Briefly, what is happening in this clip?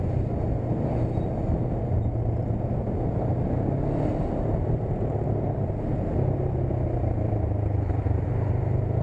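Motorcycle engine running at low speed in slow traffic.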